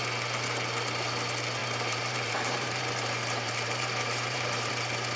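Atlas 6-inch bench lathe running steadily with a constant motor-and-drive hum while it turns a piece of steel, with a small click about midway.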